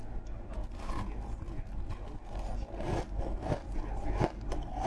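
Close-miked crunching and scraping of shaved ice as it is scooped with a spoon and bitten: a run of irregular crisp crunches, busiest in the second half.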